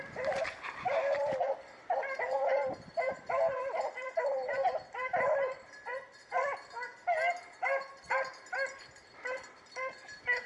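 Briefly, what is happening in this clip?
A pack of rabbit-hunting hounds baying in chase, many short calls from several dogs overlapping: the dogs are running a rabbit's scent.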